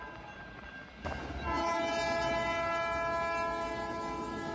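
Train air horn sounding a steady chord of several notes: one blast is dying away at the start, and after a short break about a second in, a second long blast begins and holds steady, over the noise of the moving train.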